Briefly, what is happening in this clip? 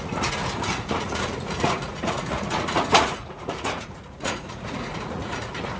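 Train of loaded steel tipper wagons on a narrow-gauge field railway rolling past, clanking and knocking irregularly over a steady low rumble.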